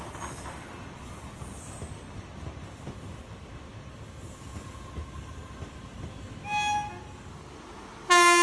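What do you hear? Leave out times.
Passenger coaches rolling past with a steady low rumble of wheels on rails.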